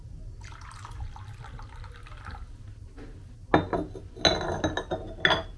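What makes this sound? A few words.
ceramic pot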